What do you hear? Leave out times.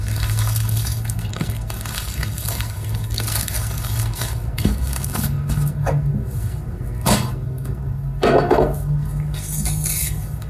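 Fluffy purple slime being stretched and dropped in a heap onto a foam mat, with a few sharp squishy slaps.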